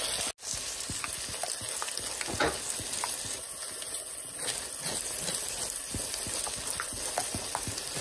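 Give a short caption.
Two beaten eggs frying in olive oil in a pan, sizzling as a spatula stirs and scrambles them. Scattered small taps and clicks of the spatula against the pan run through the sizzle.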